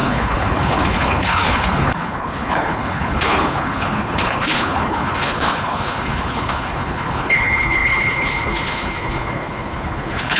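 Scattered clicks and knocks of hand work on a new motorcycle's front end and its steel shipping crate, over a steady low background noise. A thin, high, steady tone sounds for a couple of seconds past the middle.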